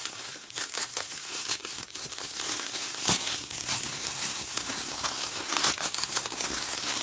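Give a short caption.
Plastic packaging, bubble wrap and clear plastic bags, crinkling and rustling as a parcel is unwrapped by hand.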